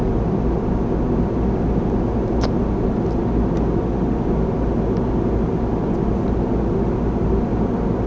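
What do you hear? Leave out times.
Steady background hum of a workshop room, with a few faint, isolated clicks.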